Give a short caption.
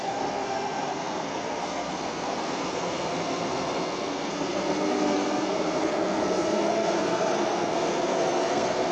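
Sydney Trains electric train running out of an underground station platform.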